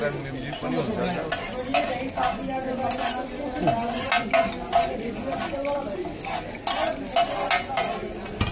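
A metal spatula and ladle scrape and clank irregularly against a large flat iron griddle pan as meat is stir-fried, with frying sizzle underneath.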